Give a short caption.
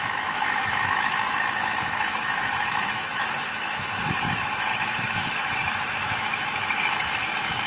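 Universal 640 DTC tractor's four-cylinder diesel engine running steadily while ploughing, with scattered low thumps.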